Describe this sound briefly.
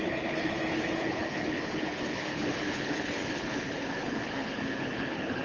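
Hokuriku Shinkansen E7/W7 series train pulling in along the platform and braking.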